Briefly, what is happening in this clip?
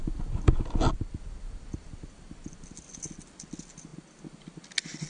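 Hollow knocks and clicks of a fishing rod and gear being handled in a plastic kayak.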